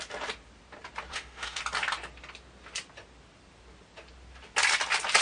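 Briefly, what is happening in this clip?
Clear plastic packaging being handled and opened: scattered light clicks and rustles.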